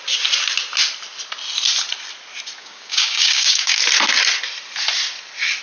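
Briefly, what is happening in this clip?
Thermal label paper being handled: rustling, crinkling and tearing-like peeling sounds in irregular bursts as the label stock is unrolled, peeled and fed into a small thermal printer.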